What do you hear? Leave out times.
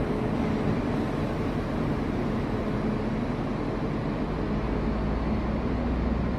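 Transport for Wales Class 197 diesel multiple unit running under power as it passes close and draws away, its diesel engines giving a steady low rumble.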